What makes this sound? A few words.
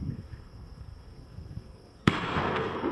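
gunshot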